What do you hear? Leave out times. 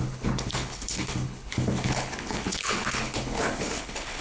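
Board game boxes and their packaging being handled.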